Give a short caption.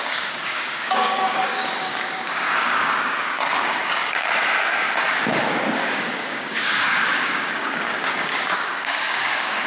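Ice hockey practice in an indoor rink: skates scraping and carving on the ice, with sharp cracks of sticks striking pucks and pucks thudding off the boards and nets at irregular moments. Players' voices call out here and there.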